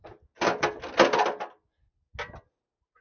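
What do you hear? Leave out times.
A few knocks and rattles.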